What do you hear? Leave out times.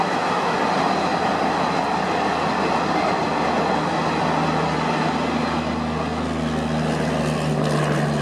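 Garib Rath Express passenger coaches rolling past on the rails: a steady rumble and rattle of wheels on track that slowly fades as the train draws away.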